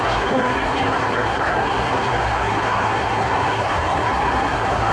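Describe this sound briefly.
Cockpit noise of a Canadair CRJ-200 regional jet at takeoff: a steady rush of engine and airflow.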